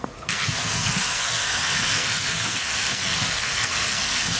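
Water poured into a hot kadai of chicken and green papaya curry, hissing and sizzling loudly. It starts suddenly about half a second in and then holds steady.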